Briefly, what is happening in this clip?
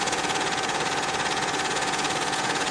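Steady mechanical whirr with a constant hum tone and hiss, unchanging throughout.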